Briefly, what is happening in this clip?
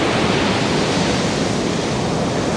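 Wind blowing over the microphone with surf breaking on a beach, a steady, even noise.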